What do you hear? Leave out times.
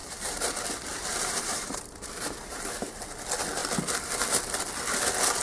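Thin white tissue paper crinkling and rustling as hands unwrap a boxed card deck from it: a continuous run of crackles, with a few brief dips.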